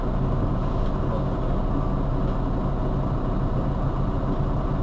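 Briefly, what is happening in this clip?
Mercedes-Benz Citaro G C2 articulated city bus standing with its engine idling, a steady, unchanging low hum.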